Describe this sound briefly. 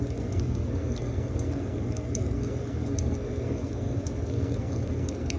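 Firewood logs burning in a metal stove, with irregular sharp crackles and pops over a steady low rumble.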